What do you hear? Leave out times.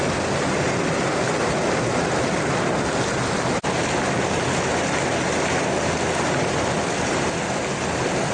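Heavy rain pouring down onto wet pavement, driven by high wind, in a steady, unbroken rush of noise.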